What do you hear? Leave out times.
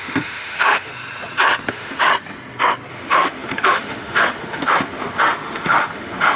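Model freight train running past and away along the layout.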